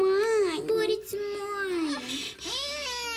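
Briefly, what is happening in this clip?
A voice acting a toddler doll whining and crying without words, in a string of drawn-out wails that rise and fall: a fit of fussing over a turn in the toy car.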